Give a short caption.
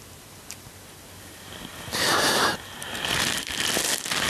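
A man sniffling hard through his nose: faint small clicks and rustles.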